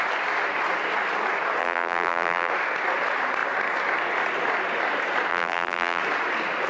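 Applause: many hands clapping in a steady, dense patter.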